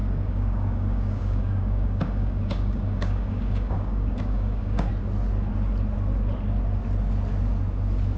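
A steady low machine rumble runs throughout. About six sharp clicks come between two and five seconds in.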